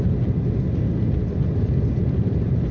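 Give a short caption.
Jet airliner's engines heard from inside the cabin over the wing, spooling up to takeoff thrust.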